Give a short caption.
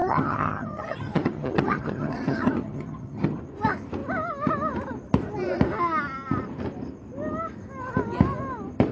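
Aerial fireworks bursting: a string of sharp bangs and pops.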